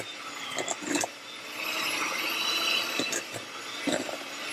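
Electric hand mixer running steadily, its beaters working thick oatmeal cookie dough in a stainless steel bowl, with irregular sharp knocks as the beaters strike the bowl.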